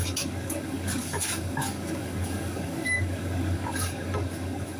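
Wooden spatula stirring in a frying pan on the stove, with a few light scrapes and taps, over a steady low hum.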